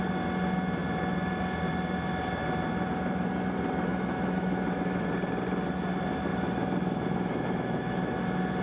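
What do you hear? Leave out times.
Cabin noise of a Eurocopter EC120 Colibri helicopter in flight: its Turbomeca Arrius 2F turboshaft engine and rotors running steadily, with a constant whine of several high tones over a low drone.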